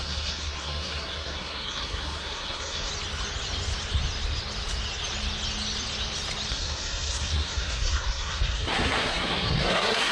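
Steady rush of a flowing spring stream with wind rumbling on the microphone and faint bird chirps. Near the end, a louder splashing as a person in waders wades out of the shallows.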